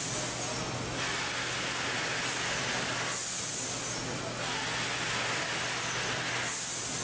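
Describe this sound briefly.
Automatic woven-bag packing line running.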